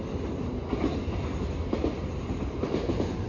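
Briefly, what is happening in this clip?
A train rolling past on the track, its wheels clattering steadily over the rail joints.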